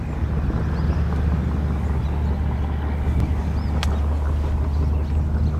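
Steady low rumble of diesel railway locomotives.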